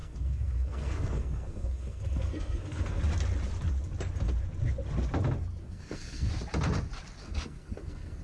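Wind buffeting the microphone in a low, uneven rumble, with a couple of sharp knocks about five and a half and seven seconds in.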